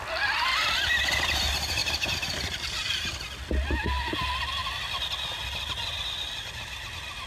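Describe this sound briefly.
Traxxas Stampede 4x4 RC truck's electric motor and gearing whining as it is driven through snow, the pitch rising and falling with repeated bursts of throttle.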